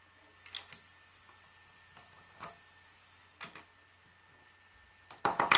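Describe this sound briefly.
Plastic K'nex pieces being handled: a few light clicks as rods and connectors are fitted.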